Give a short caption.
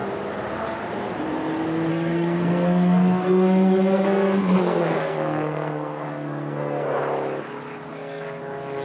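Cars lapping a race track: engine notes rising under throttle and dropping at gear changes and lifts, with more than one car heard at once.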